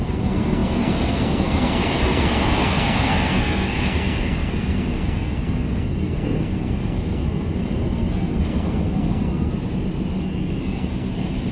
Charleroi, Belgium - Industrial soundscape
Industrial soundscape near the Thy-Marcinelle wire-drawing plant, a worker moving an enormous overhead crane, and charging rolls of steel into an empty boat.
15 August 2018, ~10:00